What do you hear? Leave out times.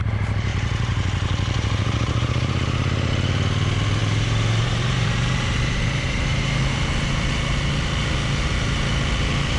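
Motorcycle engine running at low speed on light throttle, its pitch rising and falling gently, under a steady hiss.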